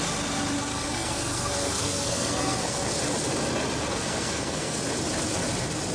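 Freight train passing at speed: the CSX GE ES44AC-H mid-train helper locomotive goes by, its engine tones fading over the first couple of seconds, then the steady rolling noise of tank cars and covered hoppers on the rails.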